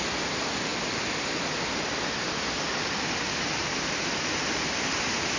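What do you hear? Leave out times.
Mountain creek rushing over rock ledges and small cascades: a steady, even roar of running water.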